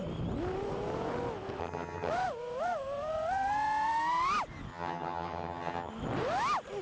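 Brushless motors and propellers of an FPV freestyle quadcopter (T-Motor F60 Pro motors) whining with the throttle. The whine climbs steadily in pitch for about four seconds and then drops off abruptly. Near the end there is a quick, steep rise that cuts off sharply, over a rushing noise.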